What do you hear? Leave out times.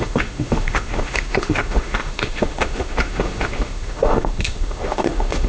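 Close-miked chewing and biting of gumbo with rice, shrimp and sausage: a dense, steady run of short mouth clicks and smacks.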